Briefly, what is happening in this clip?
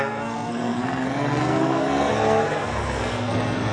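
Pickup truck engines driving past at low speed on a street, their engine notes rising as they pull away and pass.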